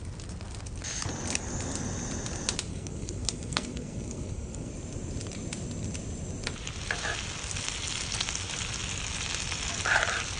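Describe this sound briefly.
Onions and bell peppers frying in a small skillet, a steady sizzle that changes level in stretches, with scattered clicks of metal tongs stirring them in the pan.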